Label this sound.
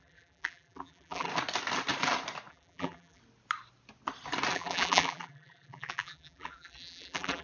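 eating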